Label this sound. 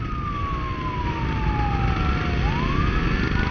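siren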